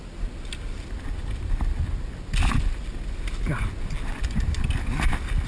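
Low rumbling handling noise from a body-worn action camera as someone moves through brush on a creek bank, with two sharp knocks, the louder about two seconds in and the other about four and a half seconds in.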